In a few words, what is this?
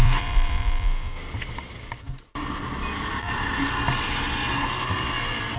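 snowmobile engine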